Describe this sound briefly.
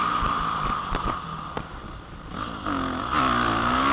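Motocross dirt bike engine revving up and down over and over with the throttle, heard from a helmet-mounted camera.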